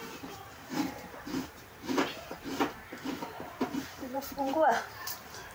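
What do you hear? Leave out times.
Scattered light clicks and knocks of hands working on the plastic and metal parts of a dismantled washing machine.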